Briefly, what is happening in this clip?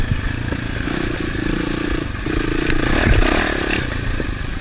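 Dirt bike engine running and revving up and down as the bike rides a rough, rutted trail, with clatter and sharp knocks from the bike going over the bumps.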